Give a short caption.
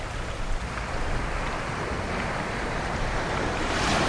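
Sea surf washing in over rounded beach stones.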